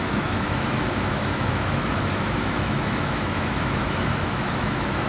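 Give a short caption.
Steady outdoor background rumble and hiss, with a songbird's short phrase of high, quick notes heard a few times.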